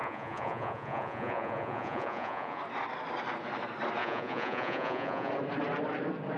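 Embraer KC-390 Millennium's two IAE V2500 turbofan engines running as the transport jet taxis along the runway. It is a steady jet rumble with a high turbine whine over it.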